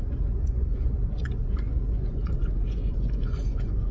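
Two people chewing and biting into sub sandwiches, with scattered soft crackles, over a steady low rumble inside a car cabin.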